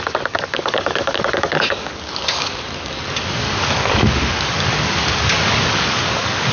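Rapid scraping clicks from hand-mixing a batch in a container, about ten a second, for about two seconds. They give way to a steady rushing hiss that slowly grows louder, with a single dull thump partway through.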